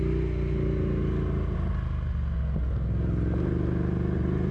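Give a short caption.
Scrambler Ducati Desert Sled's 803 cc air-cooled L-twin engine running at steady revs.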